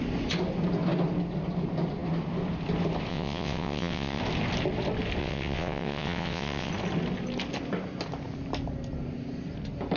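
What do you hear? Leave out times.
Volvo EC300EL hybrid excavator's diesel engine running under load, its note shifting as the hydraulics work the boom and bucket, with the bucket scraping and knocking through broken rock.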